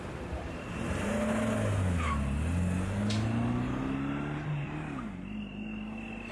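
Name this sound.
crickets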